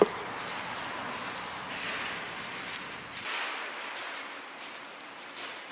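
Soft rustling and patting of flour-coated meat strips tossed and pressed by gloved hands in a metal bowl, dredging them in flour for frying, with one short sharp knock near the start.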